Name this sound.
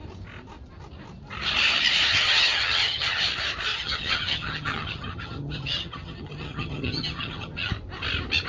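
gull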